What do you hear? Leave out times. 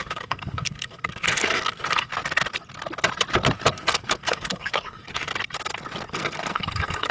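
A wooden board scraping and dragging over loose sandy soil and gravel, with many irregular small gritty clicks and scuffs, as the fill is levelled flat.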